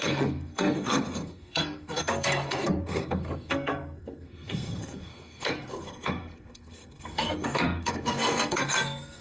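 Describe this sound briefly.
Steel bar scraping and knocking against the square steel tubes of a tractor plow mount as it is slid and fitted into place by hand. The scrapes and clinks come irregularly, each brief, with short pauses between.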